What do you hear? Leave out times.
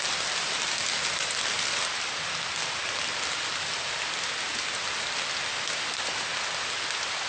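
Rain falling on the leaves and branches of the forest: an even hiss, with scattered sharper ticks of single drops.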